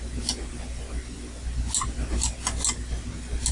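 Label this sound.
computer mouse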